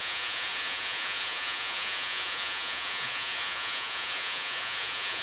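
Cubes of pork fillet sizzling steadily in hot rapeseed oil in a frying pan, searing on their second side.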